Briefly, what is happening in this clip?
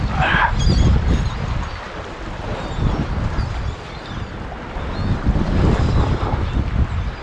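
Wind gusting on the microphone over small waves washing around the rocks at the shoreline.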